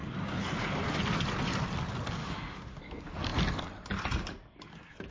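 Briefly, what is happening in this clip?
Overhead garage door pulled down by its rope.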